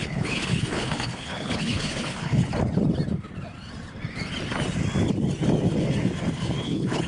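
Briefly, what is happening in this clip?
Radio-controlled monster trucks racing on dirt: their electric motors and gearing whine in short rising pitches again and again as the throttle is worked, over steady tyre and dirt noise.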